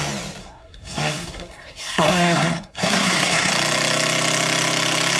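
Cordless drill running into the timber rafters overhead: three short bursts, then one long steady run.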